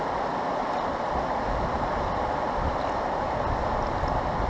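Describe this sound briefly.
Steady rush of fast-flowing river water.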